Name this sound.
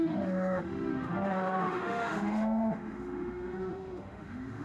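cattle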